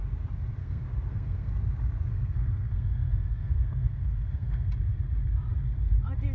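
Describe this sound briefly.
Steady low rumble of a vehicle on the move.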